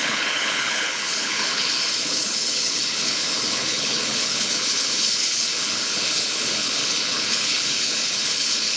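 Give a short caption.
Eurocopter EC 135 helicopter running on the ground with its rotor turning.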